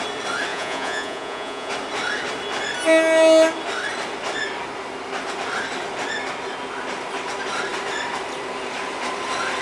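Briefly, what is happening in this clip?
Container freight train running over a steel truss bridge, its wagons clicking over the rail joints at a steady rhythm.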